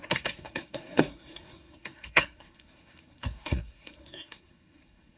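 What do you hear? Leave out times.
Polymer £5 banknotes and plastic binder pockets being handled, with scattered sharp crinkles and rustles.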